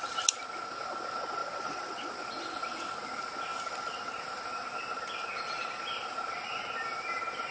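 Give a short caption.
Natural outdoor ambience: a steady single-pitched insect drone under scattered short bird chirps.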